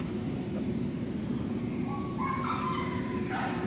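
Dogs barking over a steady low rumble, with a short run of higher-pitched calls a little past halfway.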